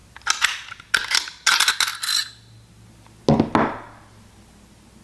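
Bulgarian Makarov pistol's slide being drawn back and lifted off the frame: a quick run of metal clicks and short sliding scrapes, then two heavier knocks about three and a half seconds in.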